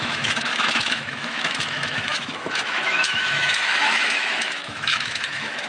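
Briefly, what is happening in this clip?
Small electric motor of a remote-controlled miniature ride-on motorcycle running in spurts.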